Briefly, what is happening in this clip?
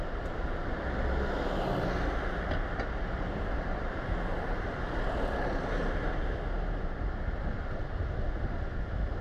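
A car driving on a town road, heard from a car-mounted camera: steady tyre and road noise over a low engine rumble.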